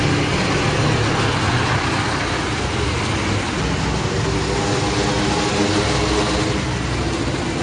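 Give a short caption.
Steady motor vehicle noise: a low rumble with road hiss, holding level throughout.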